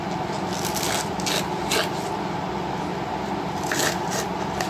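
A knife slicing through a raw cabbage leaf on a wooden cutting board: scattered short, crisp crunches and scrapes over a steady background hum.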